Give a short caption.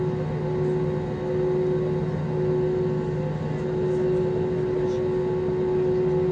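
Airbus A320 airliner's jet engines running at taxi power, heard inside the cabin as a steady drone with a humming tone over it.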